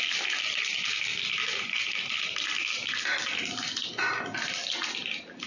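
Hot oil sizzling and crackling in a pan around a South Indian tempering of mustard seeds, cumin, urad and chana dal, with halved dried red chillies just added: a dense, fast crackle that eases off slightly toward the end.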